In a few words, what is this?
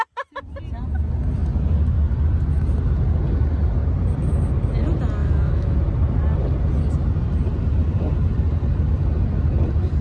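car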